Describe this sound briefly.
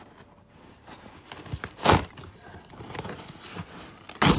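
A cardboard parcel being torn open by hand: four short, sharp rips of tape and card, the last two the loudest, between softer rustling and scraping of the box.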